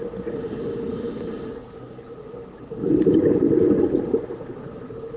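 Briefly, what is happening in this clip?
Scuba diver breathing through a regulator, heard underwater.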